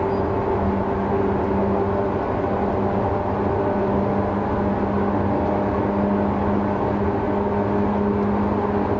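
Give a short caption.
On-board running sound of a JNR 185 series electric train heard at a car gangway: the MT54 traction motors whine at a near-steady pitch over loud wheel and rail noise while the train runs at a fairly constant speed.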